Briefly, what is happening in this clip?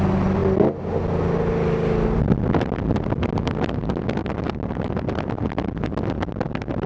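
Car engines accelerating hard through the gears: the engine note climbs, drops at each shift and climbs again.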